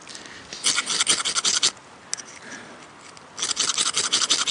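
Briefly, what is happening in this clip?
A ferrocerium rod scraped hard with a striker in quick repeated strokes, throwing sparks onto water-soaked fire plugs: a short run of rasping scrapes, a pause.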